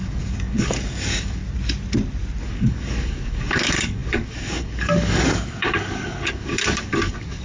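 Hand ratchet wrench breaking loose the driveshaft's inner CV joint flange bolts: a run of metallic clicks and knocks, with one louder clatter about four seconds in.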